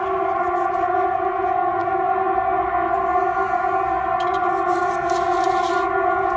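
A steady, unwavering chord of several horn-like tones, like dozens of car horns sounding at once: most likely an outdoor warning siren being tested.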